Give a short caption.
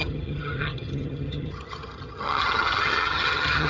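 Handling noises while landing and unhooking a fish on a rocky riverbank: scattered clicks and knocks of landing-net frame, rod and gear against stone, over a steady low hum.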